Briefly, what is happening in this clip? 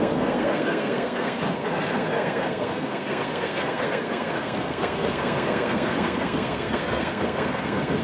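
Freight train cars rolling steadily past at close range: steel wheels clattering over the rail joints under a loud, even rumble.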